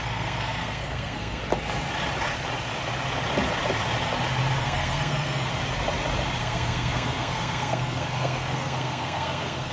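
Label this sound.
dump truck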